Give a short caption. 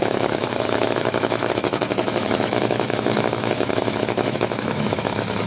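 Nitro-burning drag racing engine running a pit warm-up at a steady speed: a loud, fast, unbroken crackling clatter that does not rise or fall.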